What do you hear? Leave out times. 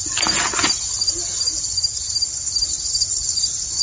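Steady high-pitched chorus of field insects.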